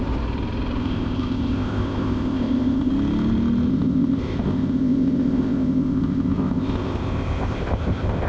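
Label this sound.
motorcycle engine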